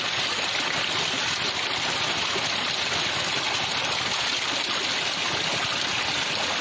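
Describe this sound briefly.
Small waterfall splashing steadily over mossy rocks: a continuous, even rush of falling water.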